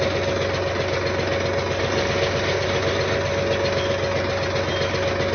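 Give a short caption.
Tractor diesel engine running steadily while its hydraulics pump oil continuously to a laser land leveler, with a steady whine held over the engine.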